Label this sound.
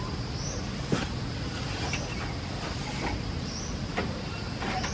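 insects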